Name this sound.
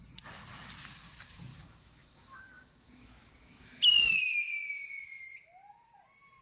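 whistling rocket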